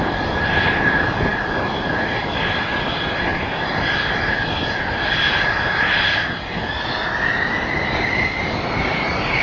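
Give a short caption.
Mitsubishi F-2B fighter's single F110 turbofan running as the jet taxis: a steady high whine over a low rumble.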